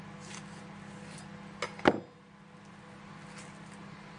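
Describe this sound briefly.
Kitchen knife cutting an avocado on a plastic cutting board: scattered light taps and clicks of the blade and fruit against the board.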